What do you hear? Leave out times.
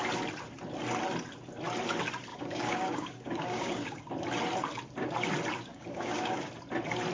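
Hotpoint HTW240ASKWS top-load washer agitating.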